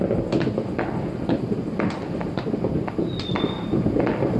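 Fireworks and firecrackers going off all over a city, a constant crackle with frequent sharp bangs at irregular intervals. A brief high whistle sounds about three seconds in.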